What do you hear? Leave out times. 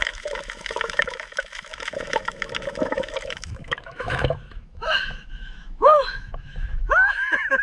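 Underwater sound of a swimming diver: water rushing and gurgling against the camera, with many small clicks and knocks.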